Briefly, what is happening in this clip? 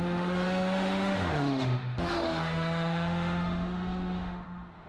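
Mercedes-Benz E300's turbocharged four-cylinder at hard acceleration through a valved catback exhaust with catless downpipes. It is loud.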